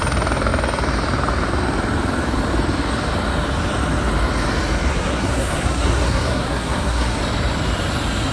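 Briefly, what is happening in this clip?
Helicopter on the ground just after landing, its rotor beating steadily, with a thin high whine that slowly falls in pitch.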